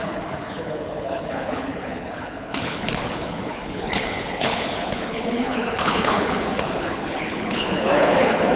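Badminton rally: rackets striking the shuttlecock in several sharp cracks spaced about a second apart, with voices in the background.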